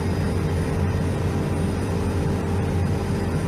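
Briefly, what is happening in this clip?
Helicopter cabin noise: engine and rotor running with a steady low drone and a constant whining tone.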